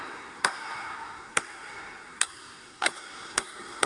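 A plastic ping-pong ball bouncing on plywood stairs: six sharp, light clicks that come quicker and quicker toward the end.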